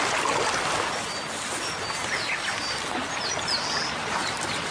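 Shallow river water running, with splashing in the first half second as a brown bear grabs a salmon. Small birds chirp briefly and high over the water.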